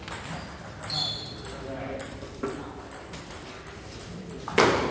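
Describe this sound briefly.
Scattered sharp clicks of table tennis balls bouncing, some with a brief high ring, over a murmur of voices in the hall.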